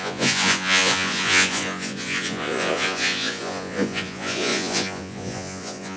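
Shallow, muddy floodwater splashing and sloshing irregularly as fishermen work through it hunting snakehead; the splashes thin out and get quieter over the last couple of seconds.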